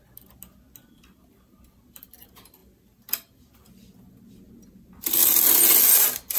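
Knitting machine carriage pushed across the needle bed to knit a row: two loud pushes of about a second each, starting about five seconds in, after a few light clicks of needles being handled.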